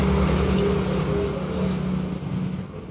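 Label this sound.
vehicle engine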